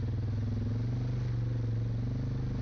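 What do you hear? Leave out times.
ATV engine running steadily as the machine is ridden over a rough trail, its pitch drifting up and down with the throttle.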